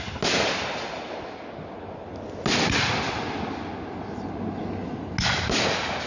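Aerial firework shells bursting: five sharp bangs, one about half a second in, a pair near three seconds and another pair near the end, each dying away over a second or two.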